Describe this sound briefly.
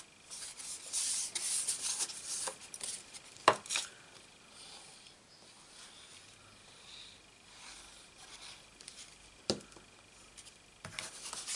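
Paper card and cardstock being handled, slid and rubbed on a craft desk while a card is put together.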